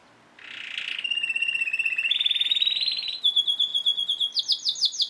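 Red domestic canary singing: a short swooping note, then a chain of rapid trills, each held about a second, stepping up in pitch, a held whistle, and a run of quick falling notes near the end.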